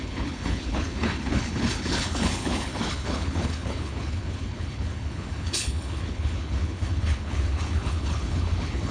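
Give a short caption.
Freight cars of a long freight train rolling past close by, a steady rumble with the wheels clacking over the rails.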